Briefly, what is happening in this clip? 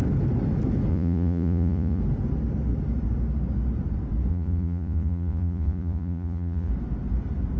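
Cabin noise of a Boeing 737-900 on its landing rollout.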